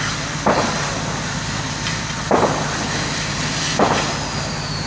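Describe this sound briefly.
Firefighter's hose jet spraying water onto a burnt-out scooter, a steady hiss.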